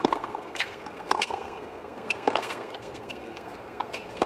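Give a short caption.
Tennis rally on a hard court.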